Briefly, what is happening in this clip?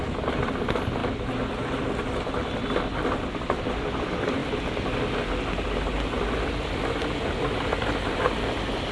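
Steady rain falling and pattering on hard surfaces, with a low rumble of traffic on the wet road beneath it.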